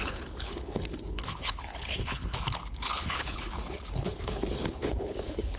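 Ribbon and wrapping paper rustling and crinkling in irregular bursts as hands draw ribbon off its roll and around a paper-wrapped gift box, with small clicks and taps of handling.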